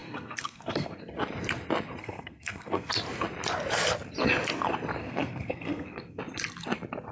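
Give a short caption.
Close-miked chewing and crunching of food, with many sharp crackly crunches and wet mouth sounds.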